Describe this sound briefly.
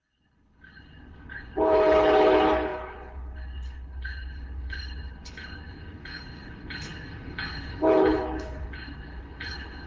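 Norfolk Southern diesel freight locomotive sounding its horn for a grade crossing.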